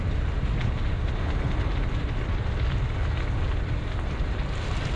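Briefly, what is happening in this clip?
Wind buffeting the microphone of a camera carried on a moving bicycle, a steady loud low rumble.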